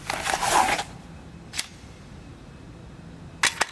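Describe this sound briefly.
Semi-automatic pistol being handled.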